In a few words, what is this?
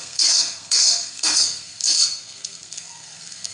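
spatula in wok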